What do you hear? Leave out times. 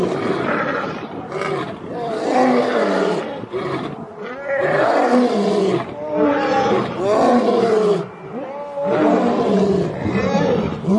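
Two male lions roaring together in a long bout.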